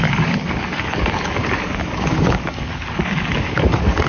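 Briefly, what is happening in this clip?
Mountain bike rolling fast down a dirt singletrack: tyres crunching over loose dirt, gravel and leaf litter, with many small clicks and rattles over a steady low rush.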